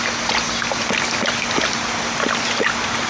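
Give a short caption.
Akita lapping water from a stainless steel bowl.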